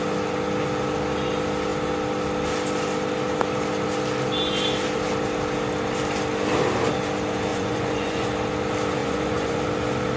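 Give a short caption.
Steady hum of aquarium pumps: several constant tones over a low, even whir, with a few faint short clicks now and then.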